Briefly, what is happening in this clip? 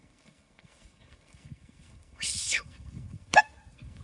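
A small sheepdog barking as it drives sheep.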